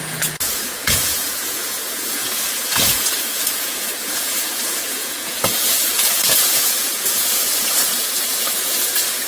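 A handful of sharp knocks or strikes at irregular intervals, about five in all, over a faint steady hiss.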